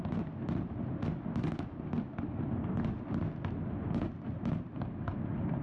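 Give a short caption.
Aerial fireworks bursting.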